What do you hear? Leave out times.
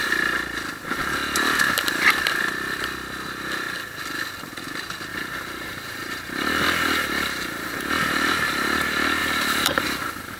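Enduro dirt bike's single-cylinder four-stroke engine pulling through rough off-road ground, its note rising and falling as the throttle opens and closes. Sharp knocks and clatter from the bike come through several times.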